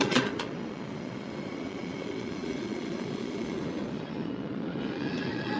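Steady rumble of ocean surf, with a few sharp metal clinks from the enamel coffee pot on the camp stove just after the start. Near the end, quick clinks and splashing as coffee is stirred in a stainless French press.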